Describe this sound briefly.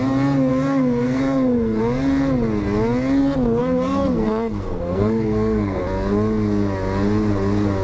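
Lynx Boondocker snowmobile's two-stroke engine revving up and down continuously under throttle as it is ridden through deep powder.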